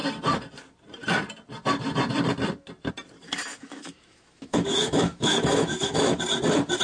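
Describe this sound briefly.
Jeweller's piercing saw cutting thin brass plate in quick, uneven back-and-forth strokes.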